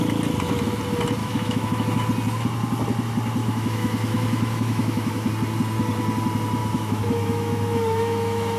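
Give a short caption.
Diesel engine of a Cat 307.5 amphibious excavator running steadily at working speed, its pitch dipping briefly now and then as the machine works.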